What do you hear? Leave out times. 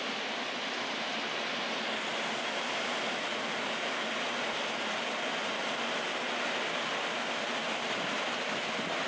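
Heavy rain pouring down steadily, a dense even hiss.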